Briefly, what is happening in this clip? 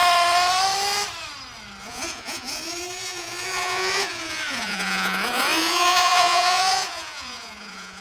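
Nitro RC car's small two-stroke glow engine running during break-in, revving up and falling back again and again as the throttle is rolled on and off.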